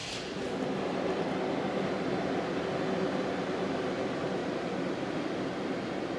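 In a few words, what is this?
car engine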